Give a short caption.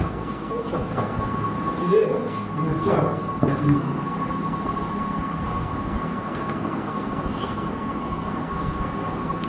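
A marker writing on a whiteboard, with a few faint strokes and squeaks, over a steady droning background noise that carries a constant high whine.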